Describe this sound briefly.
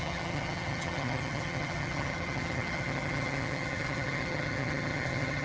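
Diesel engines of concrete mixer trucks running with a steady low rumble.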